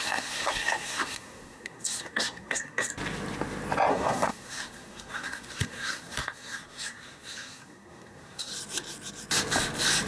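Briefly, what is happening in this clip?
Brass cup being scrubbed with an abrasive pad and rubbed against a stone slab: bouts of quick scratching strokes with short pauses between them.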